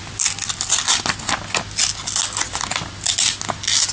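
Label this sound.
paper tearing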